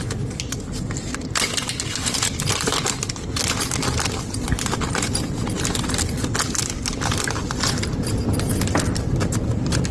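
Small clear plastic parts bag crinkling and rustling in the hands as it is handled and opened, a dense crackle of short ticks.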